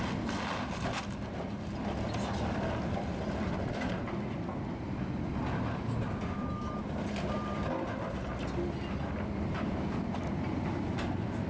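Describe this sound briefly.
Hydraulic excavator demolishing a wooden-framed building: its diesel engine runs steadily under irregular crashing and crunching of timber and debris as the structure is pulled down.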